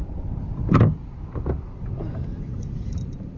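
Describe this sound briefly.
Handling noises on a Hobie fishing kayak while a hooked fish is played: irregular knocks, clicks and rubbing on the plastic hull and gear over low rumbling.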